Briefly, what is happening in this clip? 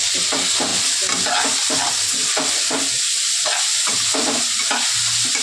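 Soya chunks and vegetables sizzle in a non-stick kadhai while a perforated metal skimmer spoon stirs and scrapes through them.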